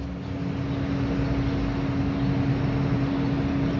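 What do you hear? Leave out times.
Diesel engine of a Neoplan Transliner AN440A transit bus running, a steady low rumble with a constant hum that grows gradually louder as the bus draws closer.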